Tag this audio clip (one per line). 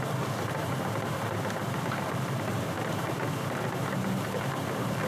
ambiance
ambient
calm
field-recording
gentle
night
NYC
quiet
Rain
relaxing
weather